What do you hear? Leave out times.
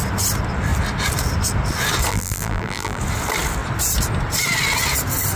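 1/18-scale RC rock crawler climbing over quartz rocks: scattered clicks and scrapes of tyres and chassis on stone over a steady low rumble.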